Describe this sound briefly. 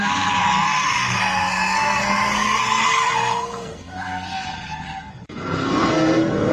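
Drift cars sliding through a corner one after another, engines revving up and down over long stretches of tyre screech. The sound comes in three runs.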